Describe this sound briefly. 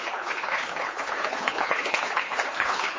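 A small seated audience applauding, steady clapping throughout.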